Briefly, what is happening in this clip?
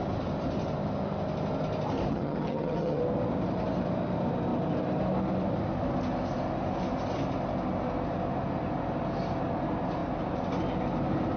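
Ride inside a 2008 Mercedes-Benz Citaro G (O530G facelift) articulated diesel bus: the engine and drivetrain run steadily, with a whine that rises and falls as the bus speeds up and slows, and occasional rattles from the body.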